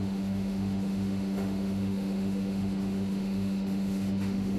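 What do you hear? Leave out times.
Steady electrical hum of a running household appliance.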